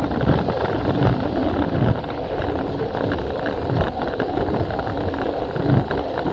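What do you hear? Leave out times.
Battery-powered Plarail toy train running along plastic track, heard from a camera riding on it: a steady whir from the motor and gears.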